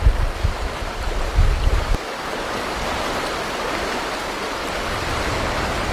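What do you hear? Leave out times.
Copper River current rushing steadily past the bank.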